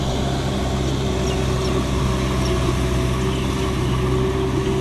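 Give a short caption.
Kubota M6040 SU tractor's four-cylinder diesel engine running steadily at a constant pitch while it pulls a rotary tiller through muddy ground.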